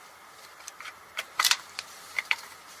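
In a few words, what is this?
hand tools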